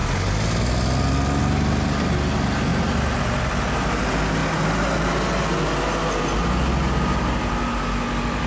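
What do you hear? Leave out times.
Heavy diesel engines of a garbage truck and a backhoe running and driving off, the engine pitch rising and falling several times as they pull away.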